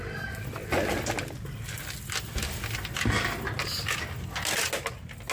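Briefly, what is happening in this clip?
Cast net and woven plastic sack rustling as fish are picked out onto the boat floor.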